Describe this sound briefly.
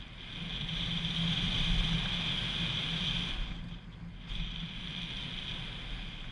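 Riding noise from a mountain bike descending a dirt jump trail: wind on the camera's microphone and tyres on hard-packed dirt.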